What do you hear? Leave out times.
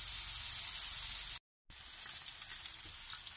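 Flour-coated whiting fillets frying in hot oil in a pan: a loud, steady sizzle.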